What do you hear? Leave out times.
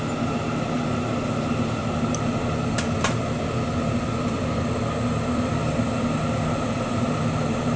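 Lampworking bench torch burning steadily, a constant rushing roar with a low hum underneath as glass is heated in the flame.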